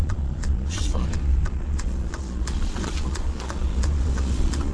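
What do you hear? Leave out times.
Car interior road noise while driving: a steady low rumble of engine and tyres heard inside the cabin.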